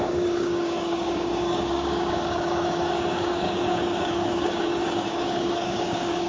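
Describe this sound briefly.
Battery-powered electric motorcycle running on Makita tool batteries.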